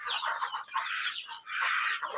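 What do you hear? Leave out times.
Young kampung chickens peeping.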